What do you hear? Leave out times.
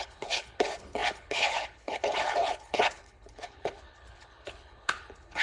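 Metal spoon stirring dry coconut flour and baking powder in a plastic mixing bowl: irregular scraping and light clicks as the spoon rubs and knocks against the bowl.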